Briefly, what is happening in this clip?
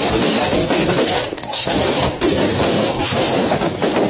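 Aerial fireworks display: rapid, near-continuous bangs and crackling of bursting shells, with a few brief lulls.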